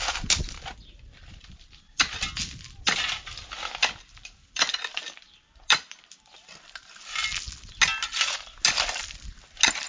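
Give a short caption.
Hand tools digging into stony ground: irregular strikes again and again, with stones clinking and grinding as they are loosened and shifted.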